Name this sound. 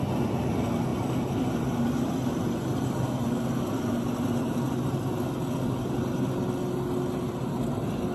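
backhoe loader engine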